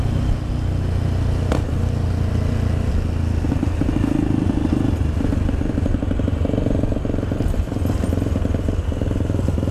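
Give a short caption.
Motorcycle engine running under way.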